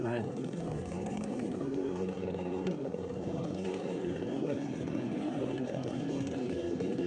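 A chainsaw engine running steadily without cutting, with a single sharp knock about two and a half seconds in.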